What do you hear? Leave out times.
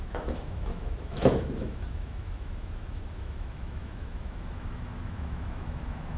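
Handling noise at a workbench as small magnets are set with CA glue into a plastic toilet flange.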